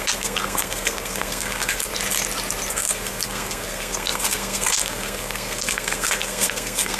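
A cat licking paste treat from a squeeze tube: quick, irregular wet clicks of the tongue and mouth.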